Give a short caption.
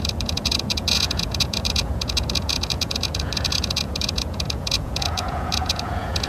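A steady, dense chorus of fast ticking calls from night-calling creatures.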